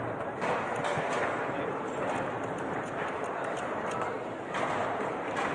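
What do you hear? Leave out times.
Table football being played on a Lehmacher table: irregular sharp clacks of the ball and figures being struck, over a steady hubbub of voices.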